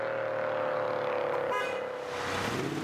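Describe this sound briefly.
High-performance car engines accelerating hard, one pass after another: the pitch climbs through each gear and drops at every upshift. Several abrupt cuts separate the passes, one of them a Porsche 911 Carrera pulling away.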